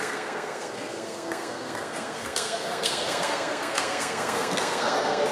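Table tennis ball clicking off bats and table in a rally, sharp knocks roughly once a second, over a hum of voices echoing in a large sports hall.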